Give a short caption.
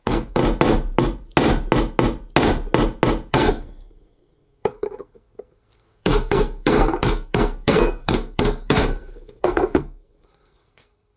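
A hammer taps quickly on a rusted, seized screw in the metal frame of a Facit C1-13 mechanical calculator, to break up the rust.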